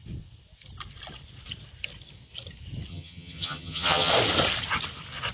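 A dog in the shallows at a grassy riverbank, water sloshing and splashing around it, with a louder burst of splashing about four seconds in.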